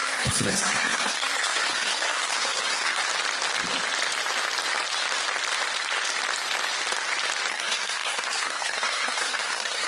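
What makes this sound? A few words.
audience applause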